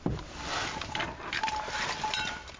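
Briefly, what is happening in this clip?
A heavy, gear-laden backpack handled and lifted out of a car's cargo area.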